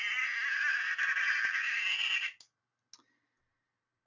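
Recorded bottlenose dolphin burst-pulse call, a rapid train of clicks used in social contexts, lasting about two and a half seconds before cutting off. A single faint click follows about three seconds in.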